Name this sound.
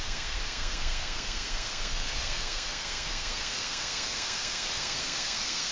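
wind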